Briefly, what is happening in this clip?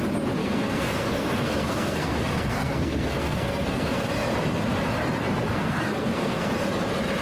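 Double-stack intermodal freight train's well cars rolling past: a steady rumble with the clickety-clack of steel wheels over the rail joints, and a thin steady high tone riding over it.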